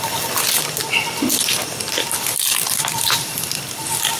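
Dry leaf litter crackling and rustling in scattered small clicks, with a brief high squeak about a second in.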